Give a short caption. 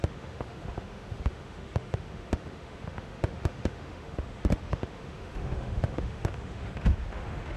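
Fireworks display: a dense, irregular string of sharp bangs and crackles over a steady low rush of the waterfall.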